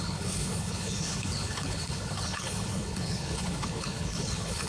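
Outdoor background: a steady low hum with faint, repeated high chirping over it and a few sharp clicks, the loudest about two and a half seconds in.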